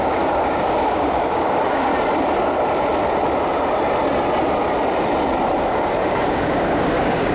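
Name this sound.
diesel train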